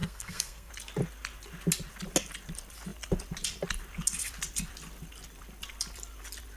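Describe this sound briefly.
Close-up eating sounds of people eating fish head curry and rice with their hands: wet chewing, lip-smacking and sucking on fish heads, with fingers squelching rice and curry on steel plates. The sounds come as many short, irregular clicks and smacks.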